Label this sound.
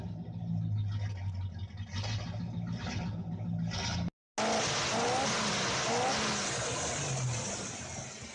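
truck engine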